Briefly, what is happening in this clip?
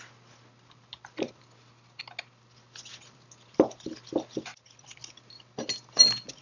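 Cast-iron and steel parts of an antique belt lacer being fitted together by hand.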